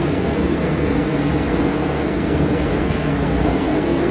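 Glass panoramic lift cabin in motion: a steady mechanical hum and whir, heard from inside the cabin.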